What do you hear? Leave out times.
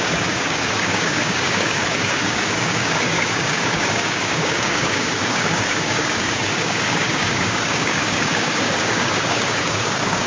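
Shallow, rocky river rushing over stones.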